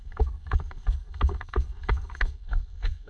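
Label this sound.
footsteps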